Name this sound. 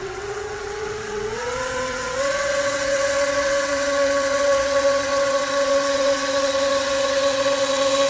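RC boat motor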